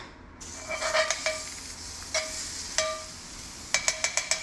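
Minced garlic sizzling in a hot cast iron skillet while a utensil stirs it, clinking against the pan a few times, with a quick run of taps about four seconds in.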